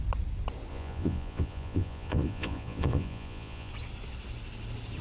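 Scattered hollow knocks and clunks against a plastic kayak, the loudest a little under two and a half seconds in, over a steady low wind rumble on the camera microphone.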